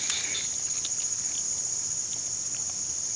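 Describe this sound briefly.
A steady high-pitched insect chorus, like crickets, with faint intermittent chirps over it.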